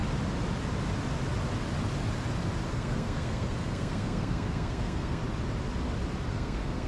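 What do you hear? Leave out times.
Mountain stream rushing loudly in a steady, unbroken roar of water. The stream is running high, swollen later in the day.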